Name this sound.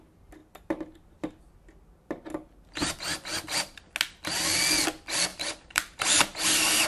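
cordless drill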